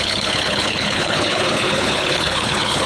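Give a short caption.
Heavy diesel engines running steadily, from a Hyundai wheeled excavator working the sand pile and a farm tractor standing beside it, with a held tone that shifts a little in pitch.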